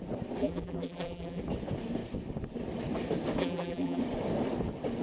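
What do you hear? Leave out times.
Train running on the rails with a steady rumble and a rhythmic clickety-clack of wheels over rail joints.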